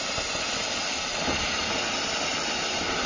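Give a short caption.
Clay flower-pot fountain firework (matka anar) burning.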